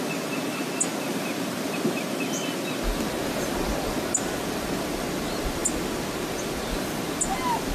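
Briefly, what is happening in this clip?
Steady outdoor hiss of the flowing river.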